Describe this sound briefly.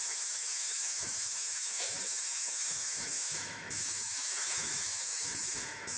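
Airless paint spray gun spraying paint onto a wall: a steady high-pitched hiss of paint atomising at the tip, cut off briefly each time the trigger is released.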